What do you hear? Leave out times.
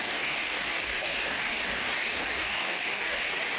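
Steady rain falling on the still water of a lake: an even hiss of many small drops hitting the surface.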